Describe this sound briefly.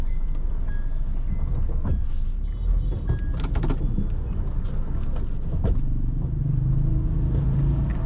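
Car driving slowly through street traffic, heard from inside the cabin as a steady low rumble. Short horn toots from the surrounding traffic and a few sharp clicks come through over it.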